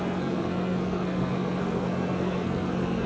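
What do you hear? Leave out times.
A steady droning hum with a constant rushing noise from a running machine, unchanging throughout.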